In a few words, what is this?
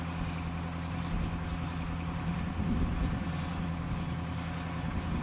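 military vehicle engine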